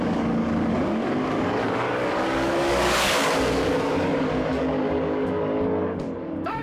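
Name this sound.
race car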